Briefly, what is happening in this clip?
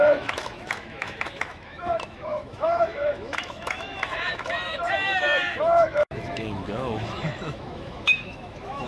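Baseball crowd shouting and chanting in short, repeated calls that come in clusters over a bed of crowd noise, with sharp clicks mixed in.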